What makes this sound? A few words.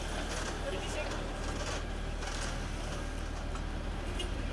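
vehicle horn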